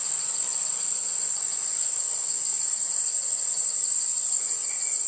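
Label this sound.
insects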